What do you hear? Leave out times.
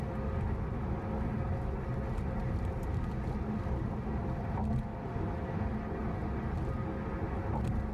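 Steady road and engine noise of a car cruising on a highway, heard from inside the cabin: a continuous low rumble of tyres and engine, with occasional light clicks and small bumps.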